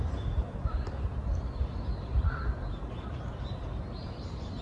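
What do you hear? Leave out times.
Outdoor ambience: a steady low rumble of wind on the microphone.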